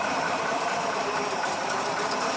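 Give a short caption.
Freshly started 454 cubic-inch big-block Chevrolet V8 in a 1967 Pontiac GTO, idling steadily.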